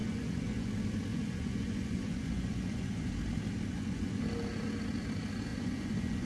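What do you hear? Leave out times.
Small CNC mill's spindle running steadily as an end mill cuts flats into a threaded brass fitting held in a four-jaw chuck.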